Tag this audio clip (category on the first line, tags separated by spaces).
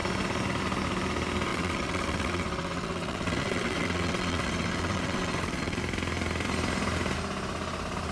Sound effects > Other mechanisms, engines, machines
jackhammer construction jack-hammer